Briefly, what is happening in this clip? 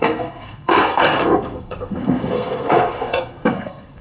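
Plate and tea glasses clinking and knocking as they are set down on a table and tray.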